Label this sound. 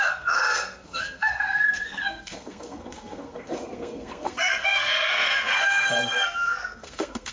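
rooster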